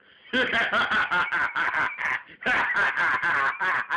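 A man's voice, very loud and with no clear words, starting about half a second in and running on in quick, changing-pitch bursts, recorded on a mobile phone.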